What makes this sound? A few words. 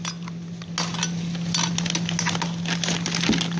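tongs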